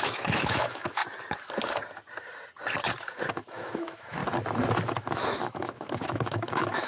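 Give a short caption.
Chromag hardtail mountain bike clattering down a rocky, rooty trail: tyres on dirt and rock, with the bike rattling and knocking over the bumps.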